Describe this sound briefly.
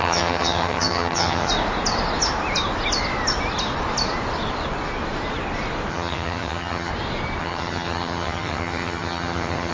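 Small birds singing.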